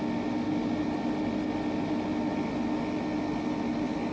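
NAVAC NRDD refrigerant recovery machine running steadily, its compressor pumping refrigerant out of the system into a recovery cylinder, with a steady hum under a fan rush.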